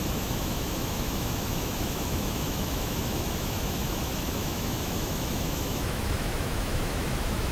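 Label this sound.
pink noise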